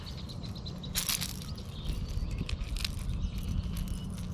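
Handling noise: rustles and knocks as a freshly caught bluegill is gripped and unhooked from the popper close to the microphone. A bird chirps briefly at the start and again near the end.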